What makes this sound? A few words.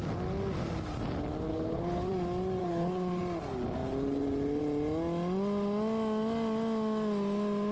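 race car engine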